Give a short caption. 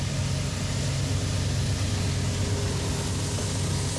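CSX freight train with several diesel locomotives approaching and passing, the engine rumble growing steadily louder as it nears.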